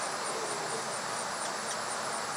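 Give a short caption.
Insects, crickets or katydids, singing in a steady high-pitched pulsing chorus, over a constant background hiss.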